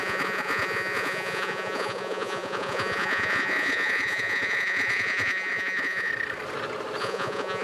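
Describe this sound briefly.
Vertical milling machine cutting the top end of a BMW motorcycle connecting rod to a 10-degree taper.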